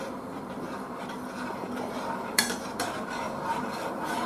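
A long thin metal spoon stirring sugar and water in a saucepan to dissolve the sugar for simple syrup. It scrapes steadily round the pan, with a few light clinks against the metal, the sharpest about two and a half seconds in.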